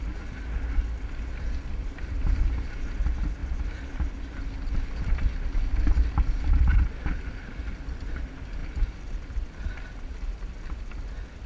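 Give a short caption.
Mountain bike riding over a rocky dirt singletrack: a steady low rumble of tyres on dirt and wind on the microphone, with scattered rattles and knocks as the bike jolts over rocks.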